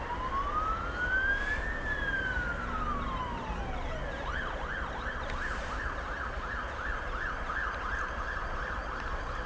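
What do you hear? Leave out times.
Ambulance siren.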